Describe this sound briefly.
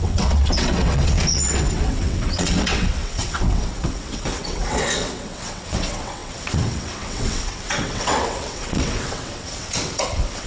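Elevator doors being worked at a floor stop.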